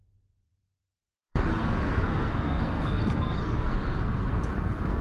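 Silence, then after about a second and a half steady outdoor street noise with a low traffic rumble cuts in suddenly, with a few short bird chirps soon after.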